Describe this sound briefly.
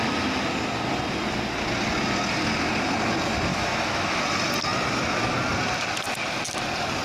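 Heavy cargo-handling vehicles running.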